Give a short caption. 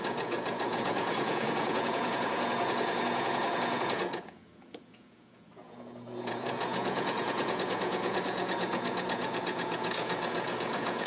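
Electric sewing machine stitching a seam through cotton fabric.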